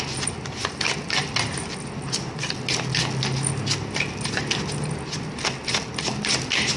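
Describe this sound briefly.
Oracle cards being shuffled and handled by hand: a run of light, irregular clicks and flicks of card stock.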